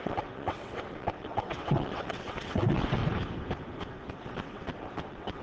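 Ice hockey play on an indoor rink: skate blades scraping and sticks and puck clacking on the ice in a run of sharp clicks, with a louder knock about three seconds in.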